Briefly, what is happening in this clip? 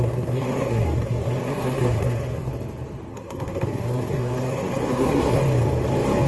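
A 70cc four-stroke single-cylinder motorcycle engine idling just after starting, running with its tappet cover off while oil flow to the cylinder head is checked.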